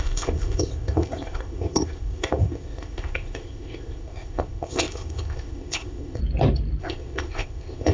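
A person chewing a mouthful of fried spaghetti with sausage close to the microphone, quietly, with scattered short clicks and smacks.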